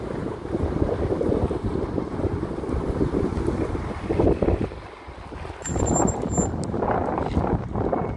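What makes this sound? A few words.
wind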